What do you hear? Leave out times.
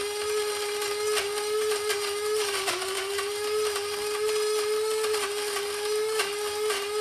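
Small electric blade coffee grinder whirring as it grinds Brazil nuts.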